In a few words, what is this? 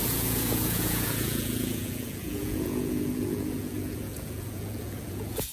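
vehicle engine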